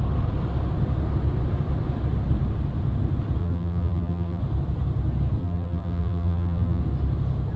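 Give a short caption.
Steady low rumble of engine and road noise heard from inside a large vehicle cruising on a highway.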